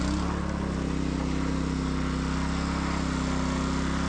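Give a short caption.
Honda petrol water pump's small four-stroke engine running steadily while pumping water from a stream.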